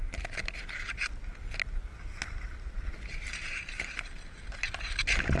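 Palm fronds and dry leaf litter brushing and scraping against a GoPro harnessed to a dog's back as the dog pushes through undergrowth: scattered crackles and clicks, then a loud burst of rustling near the end, over a low rumble of the camera being jostled.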